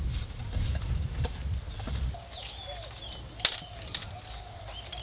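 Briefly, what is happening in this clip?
Knocking and scraping as firewood is handled and a small tin scoops ash out of a clay mud stove.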